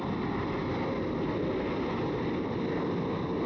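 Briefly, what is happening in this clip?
Jet noise from a Boeing 747-8F's four GEnx turbofan engines as the freighter comes in low on approach.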